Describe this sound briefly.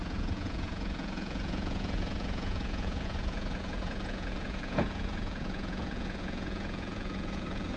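Four-wheel drive's engine running steadily at low revs as it crawls along towing a caravan over rough ground.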